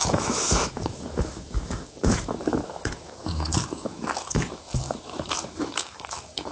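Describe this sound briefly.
Close-up chewing and smacking of a person eating rice and dum aloo by hand: many short, irregular wet clicks, now and then louder, mixed with fingers working the rice on a steel plate.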